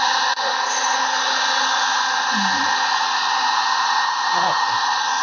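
Electric heat gun blowing steadily over wet countertop epoxy to push the colours together. It stops just before the end.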